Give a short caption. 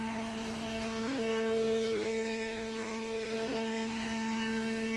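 Hydraulic waste paper baler running: its electric motor and hydraulic pump give a steady, droning hum with a constant pitch.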